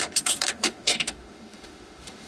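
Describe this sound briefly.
Wire terminals and connectors being handled and pulled off at a starter solenoid while the wiring is disconnected: a couple of sharp clicks.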